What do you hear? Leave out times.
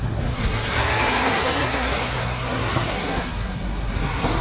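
Small waves breaking and washing up a sandy beach.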